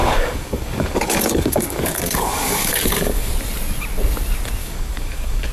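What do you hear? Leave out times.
Metal snap clips of a fish stringer clinking and jingling as they are handled, in scattered short clicks.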